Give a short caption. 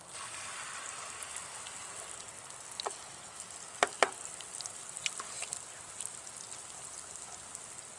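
Corn pancakes sizzling in hot oil in a frying pan.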